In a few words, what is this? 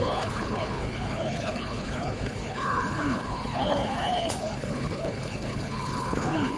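crowd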